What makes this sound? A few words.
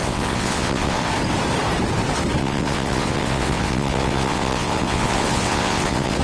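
freight train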